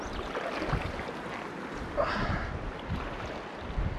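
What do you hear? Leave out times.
River water rushing steadily, with wind gusting on the microphone and a few short sharp sounds scattered through.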